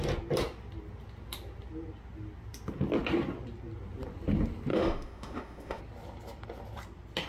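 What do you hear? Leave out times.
Hand-work on a coax cable end at a workbench: a pocketknife and a PL-259-style connector clicking, tapping and scraping against each other in irregular bursts.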